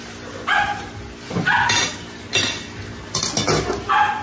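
A dog yipping a few times in short barks, mixed with sharp metallic clinks of an aluminium pot and its lid being handled, about two and a half seconds in.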